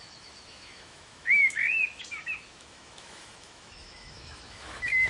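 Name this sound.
bird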